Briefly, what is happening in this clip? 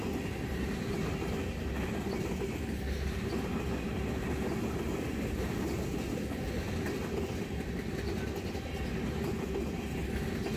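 Freight train of railroad tank cars rolling past close by: a steady loud rumble with the clatter of steel wheels over the rail, and a steady tone running through it.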